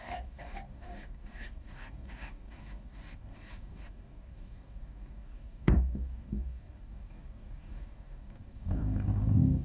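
Threaded metal rings of an adapted lens barrel being twisted by hand, a dry rubbing scrape repeating a little more than twice a second for about five seconds. A single sharp knock comes past the halfway point, and there are more handling noises near the end.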